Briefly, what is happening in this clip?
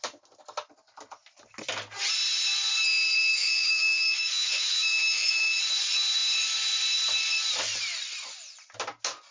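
Plunge router running at full speed, routing bolt-hole recesses in a kitchen worktop through a jig.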